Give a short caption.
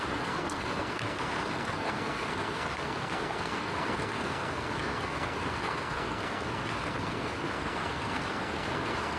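Red sauce boiling hard and sizzling in a wok around a whole Muscovy duck, a steady hiss like rain.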